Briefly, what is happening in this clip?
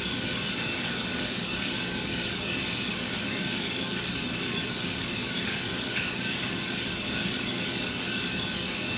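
Gas-fired 3-kilogram drum coffee roaster running mid-roast, with beans in the drum approaching dry end: a steady rush from its blower, burner and turning drum.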